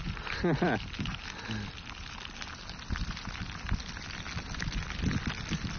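Fish pieces frying in hot oil in a pan over a wood campfire: a steady sizzle dotted with small crackles and pops.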